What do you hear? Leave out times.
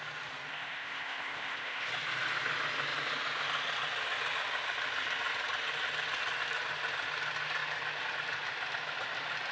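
A DCC sound decoder in a model Class 50 diesel (Coastal DCC sound file on a Zimo MX645 chip) playing the locomotive's engine sound through its small on-board speaker as the model runs.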